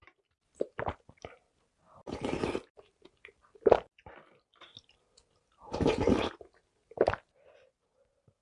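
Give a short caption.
A person eating spicy noodle and sujebi (hand-torn dough) soup from a spoon: slurping noodles and broth and chewing, in irregular bursts with short pauses.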